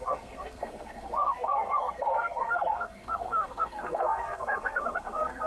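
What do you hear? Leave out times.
Male lesser prairie chickens calling on their lek.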